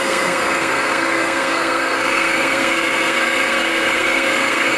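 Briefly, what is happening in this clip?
Milling machine running steadily while an end mill takes a light cut, about fifteen thousandths, in a metal part.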